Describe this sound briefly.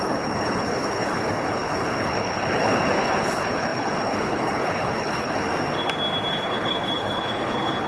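Gallus Labelfire hybrid UV inkjet label press running a print job: a steady, loud mechanical noise.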